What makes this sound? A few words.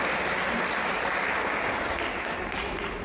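applause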